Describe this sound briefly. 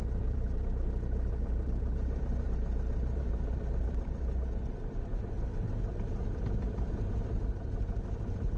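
Grumman Tiger's 180 hp four-cylinder Lycoming piston engine and propeller running steadily at low power during the landing rollout and taxi, heard from inside the cockpit.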